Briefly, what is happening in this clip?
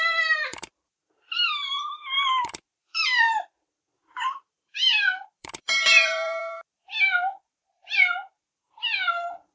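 Very young kittens meowing.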